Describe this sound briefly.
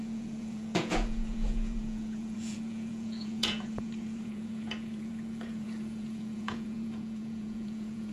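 A wooden spoon knocking and scraping against a plastic bowl and a metal cooking pot as blended tomatoes are scraped in and stirred.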